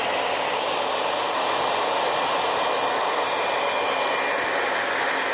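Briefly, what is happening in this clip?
Handheld hair dryer blowing steadily at close range: an even rushing of air with a faint high whine.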